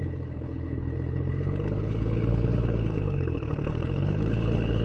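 Engine sound, a running truck engine whose pitch rises and falls twice as if lightly revved, with a faint high whine above it that climbs slightly. It begins with a click at the start.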